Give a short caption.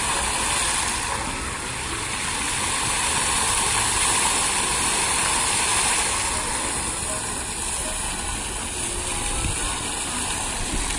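Park fountain's water jets splashing steadily into the pool, a continuous rushing hiss.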